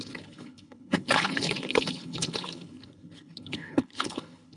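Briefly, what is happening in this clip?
Red dirt being crumbled by hand into a tub of muddy water: crackling crumbs and grit splashing and trickling into the water, in irregular bursts with brief pauses.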